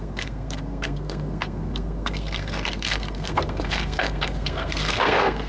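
Scattered short crackles and rustles, with a louder rustling burst about five seconds in.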